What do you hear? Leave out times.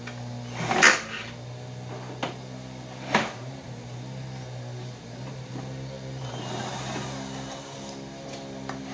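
Cordless drill-driver whirring as it turns screws in a metal box's front panel, its motor pitch shifting several times. Sharp clicks and knocks come now and then.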